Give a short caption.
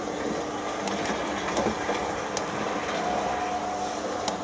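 Märklin E19 H0 model electric locomotive running light on Märklin M-track.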